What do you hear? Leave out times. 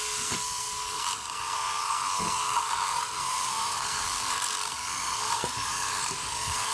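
Handypiece Pro portable electric sheep clipper running steadily with a high-pitched buzz as it cuts through dirty wool while dagging a sheep.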